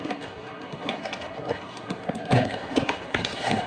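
Cardboard shipping box being pulled open by hand: irregular rustles, scrapes and knocks of the card flaps, with a sharp loud crack about two and a half seconds in and another about half a second later.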